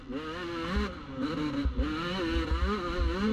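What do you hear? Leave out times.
Motocross bike engine heard from on board, revving hard and falling back again and again as the rider works the throttle and gears round the track.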